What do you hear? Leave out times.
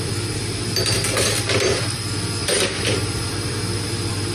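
Metal tools and parts clinking and knocking against a steel workbench as they are picked up and set down.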